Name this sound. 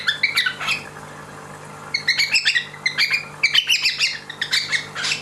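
cockatiel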